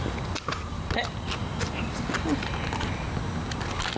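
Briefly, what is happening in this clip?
A rubber basketball kicked and bouncing on a concrete sidewalk: a handful of sharp knocks at irregular intervals over a low steady rumble.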